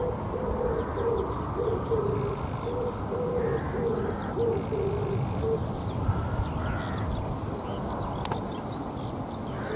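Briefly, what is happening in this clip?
Birds calling.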